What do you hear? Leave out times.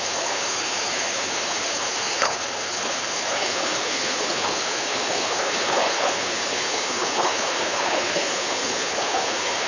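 Two bagged cylinder vacuum cleaners, a Numatic Hetty and a Miele, running together with a steady rushing drone of motors and suction.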